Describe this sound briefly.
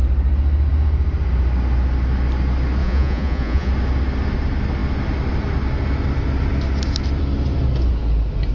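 Sisu truck's diesel engine running under way, heard inside the cab as a steady low drone with road noise.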